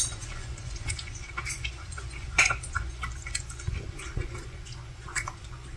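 Cat chewing dry kibble from a bowl: faint, irregular crunches and clicks.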